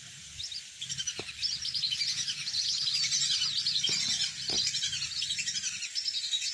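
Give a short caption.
A flock of whistling ducks (belibis) calling in flight.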